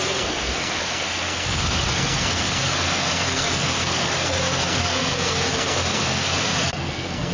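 Steady rushing hiss of water cascading down an artificial rock-wall waterfall, with a low steady hum underneath. It grows louder about one and a half seconds in and turns suddenly duller near the end.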